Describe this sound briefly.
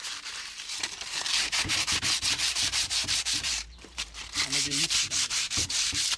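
Sandpaper rubbed by hand in quick back-and-forth strokes over the steel tubes of a 1986 Kawasaki KX125 motocross frame, taking off rust and old paint so the primer will grip.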